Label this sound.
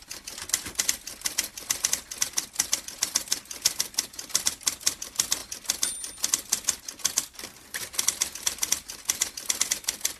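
typewriter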